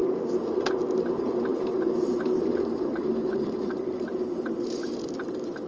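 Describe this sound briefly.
Car interior while driving slowly: a steady engine and tyre drone.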